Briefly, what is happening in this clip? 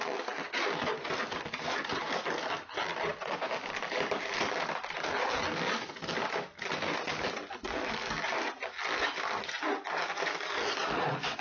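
A large yellow 646 twisting balloon being twisted and squeezed by hand, making pinch twists: a steady crackly rubbing and squeaking of the latex close to the microphone.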